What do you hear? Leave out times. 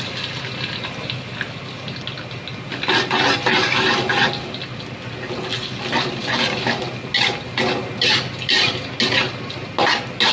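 Steel spatula scraping and clanking against a metal wok as egg and sliced meat are stir-fried in hot oil.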